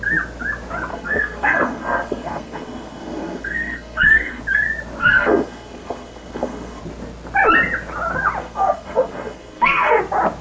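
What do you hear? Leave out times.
Young nursing puppies whimpering and squeaking, many short high-pitched squeals in clusters, some of them rising and falling in pitch.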